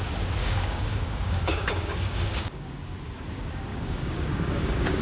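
Steady low rumble of street traffic, with a few sharp crackles of a plastic bag being handled just under two seconds in. The background changes abruptly a little under three seconds in, becoming slightly quieter.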